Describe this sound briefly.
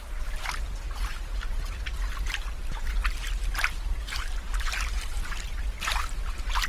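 Water trickling and bubbling steadily, with many small irregular splashes and a constant low rumble underneath.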